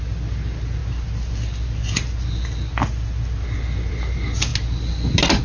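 Small scissors snipping through a clump of bucktail hair at the base: a few faint, sharp snips spaced a second or more apart, the loudest cluster shortly before the end.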